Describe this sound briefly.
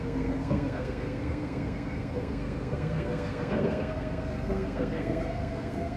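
Kawasaki-built C151A metro train pulling away and accelerating, heard from inside the carriage.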